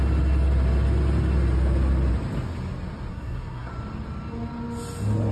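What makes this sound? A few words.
truck engine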